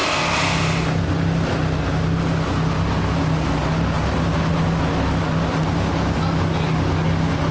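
Garrett GT35-turbocharged 2000cc Opel Astra engine running hard on a chassis dyno, its high-pitched sound cutting off abruptly under a second in as the run ends. A steady low drone follows.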